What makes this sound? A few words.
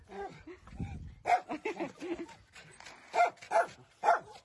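dog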